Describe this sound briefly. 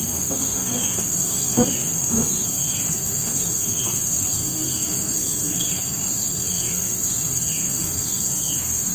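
A steady, high-pitched chorus of forest insects.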